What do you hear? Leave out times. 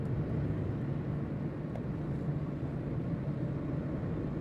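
Car cabin road noise while driving on a wet road.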